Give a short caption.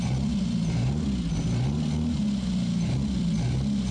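Fiat Topolino's small four-cylinder engine running, revved up and down repeatedly with a raw, loud exhaust note; the exhaust is broken.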